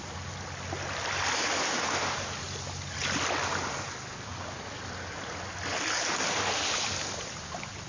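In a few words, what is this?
ocean waves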